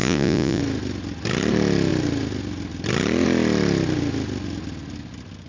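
Motorcycle engine revved three times, each rev rising quickly and falling away slowly; the last one dies away near the end.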